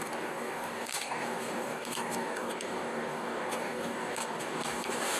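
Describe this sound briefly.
Irregular small sharp clicks and ticks of a thin metal pry tool working against the plastic case and internals of an HP Stream 7 tablet.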